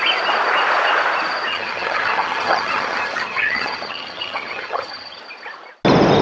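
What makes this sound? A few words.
birds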